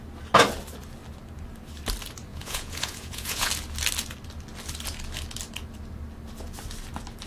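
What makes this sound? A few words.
card pack wrapper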